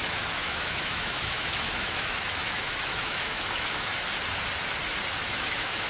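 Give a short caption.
Heavy rain falling steadily.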